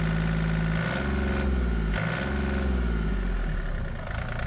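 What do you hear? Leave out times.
Komatsu PC20-7 mini excavator's diesel engine running, heard up close at the open engine bay.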